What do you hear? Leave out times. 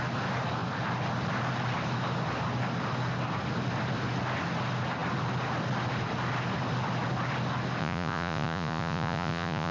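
A ground power cart's engine running, a steady hum with fixed tones.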